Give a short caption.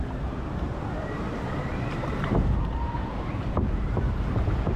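Water rushing along a log flume trough around the floating log boat, with wind buffeting the microphone in a steady low rumble.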